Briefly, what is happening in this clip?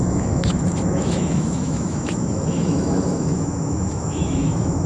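Steady high-pitched insect chirring in summer trees, over a continuous low rumble, with a few short clicks.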